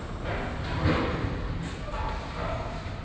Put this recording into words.
Traffic Sound, Construction Sound, In the square outside the community, Sony PCM D50+ Soundman OKM II